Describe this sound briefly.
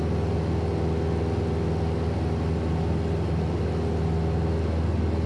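A steady low hum of several even tones stacked over a faint hiss, unchanging throughout.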